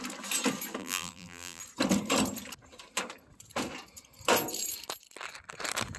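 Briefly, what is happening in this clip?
Fishing gear being handled and loaded in a pickup truck's wooden bed: irregular rattling, clinking and knocks from rods, reels and a bag being moved.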